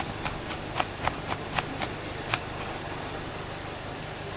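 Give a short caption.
Metal spatula clanking against a wok in quick runs of strikes.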